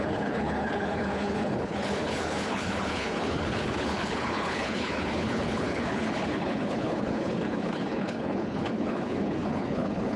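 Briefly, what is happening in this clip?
Freight train passing close by behind two EMD diesel locomotives.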